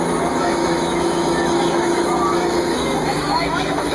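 Crown Supercoach Series 2 bus's diesel engine running steadily under way, heard from inside the passenger cabin; its note shifts about three seconds in.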